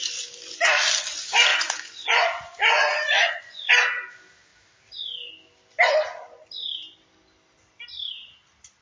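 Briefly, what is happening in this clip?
Rabbit-hunting dog barking.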